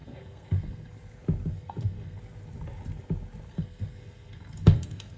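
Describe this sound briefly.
Wooden spatula pressing and stirring dry bihon rice-noodle blocks into bubbling sauce in a pot.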